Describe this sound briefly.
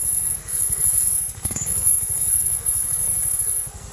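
Trials motorcycle engine running as it rides a rough dirt trail, heard from the onboard camera with a heavy, uneven low rumble. A thin, very high squeal comes and goes over it, wavering in pitch.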